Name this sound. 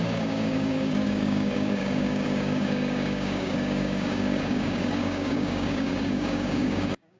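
car engine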